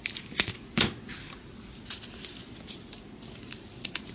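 Bowman Chrome baseball cards being handled and slid against one another: quick, light clicks and rustles in two clusters, about a second in and again near the end.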